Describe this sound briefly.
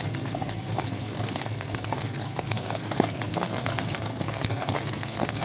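A brush fire burning close by, crackling and popping continually in the dry vegetation, with the hiss of a hose jet spraying water into the flames.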